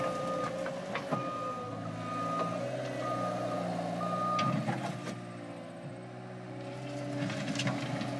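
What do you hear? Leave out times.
Caterpillar 262C skid steer's diesel engine running throughout, its pitch rising and falling as it works under load. Its reversing alarm beeps at a steady pace in three runs.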